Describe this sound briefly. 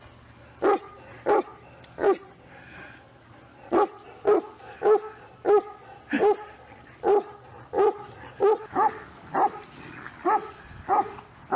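Irish wolfhound barking.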